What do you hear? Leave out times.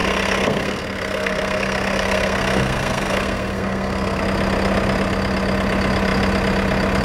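Perkins four-cylinder diesel engine of a 2004 Mustang 2109 skid steer running steadily as the machine drives and raises its bucket.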